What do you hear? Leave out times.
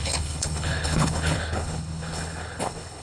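Handling noise as an extension pole and a cardboard shield are picked up and fitted together: light rustling and clinks.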